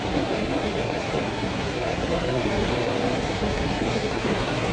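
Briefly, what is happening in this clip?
Steady rushing noise of wind and road at about 100 to 125 mph, with no clear engine note, growing a little louder as the car picks up speed.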